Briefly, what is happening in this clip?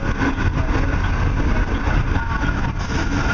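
Steady running noise of a Metra commuter train at speed, heard from inside its cab car: an even, low rumble of wheels on rail with a thin, steady whine above it.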